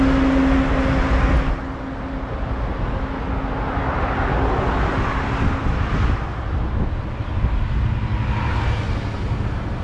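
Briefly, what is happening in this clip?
Road traffic: motor vehicles driving past with engine hum and swells of road noise as they go by, broken off abruptly a few times.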